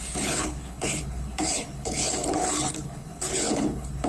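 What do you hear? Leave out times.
A spatula scraping and stirring thickening mango pulp and sugar in a metal kadai, with many quick, uneven scraping strokes against the pan as the jelly cooks down.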